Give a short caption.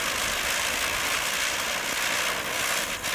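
Ground spinner firework (chakri) spinning on the ground.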